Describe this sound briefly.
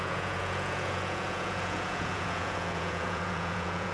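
John Deere 6059T six-cylinder turbo diesel of a Lemco 15000 log loader running steadily while the boom and grapple are worked, with a few short, sharp clunks scattered through.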